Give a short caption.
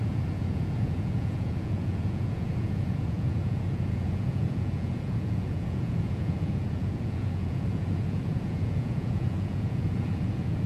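Steady cabin noise of a Boeing 747-8 Intercontinental in cruise: an even, low rush of airflow and engine noise.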